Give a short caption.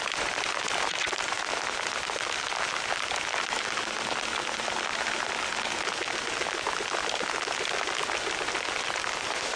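Light rain pattering faintly as many small scattered ticks.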